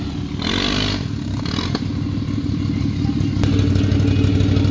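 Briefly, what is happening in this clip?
CFMoto CForce 600 ATV's single-cylinder engine running and revving up and down over and over as it drives through mud, with its fitted aftermarket clutch kit. Its mud tires churn and throw mud.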